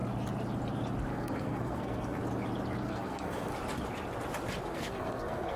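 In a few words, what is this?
background noise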